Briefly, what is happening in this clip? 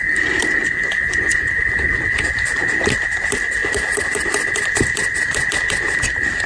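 Knife and small sticks working the split end of a green wooden frog-gig shaft.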